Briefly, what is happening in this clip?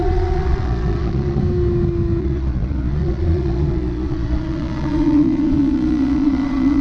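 Sport bike engine at high revs on a race track, its pitch rising and falling through the corners.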